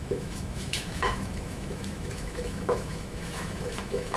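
Wooden spoon stirring a thick, creamy yeast starter of milk and flour in a large glass bowl, with light, irregular clicks and taps of the spoon against the glass.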